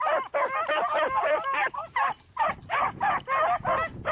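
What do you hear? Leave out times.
A pack of beagles baying as they run a scent track.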